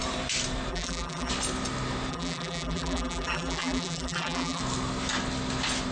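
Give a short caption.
Metal tongs clinking against a stainless steel bowl and the barbecue grill grate.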